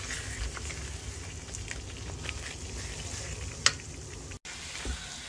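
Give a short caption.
Semolina halwa sizzling in ghee in a nonstick pan while a silicone spatula stirs and presses it.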